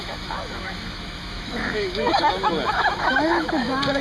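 Bystanders' voices talking and chattering, faint at first and louder from about halfway through.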